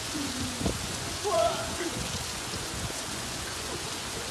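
Hail mixed with heavy rain pelting wet pavement, a steady hiss with no let-up. A person's short vocal sounds come through it about half a second and one and a half seconds in.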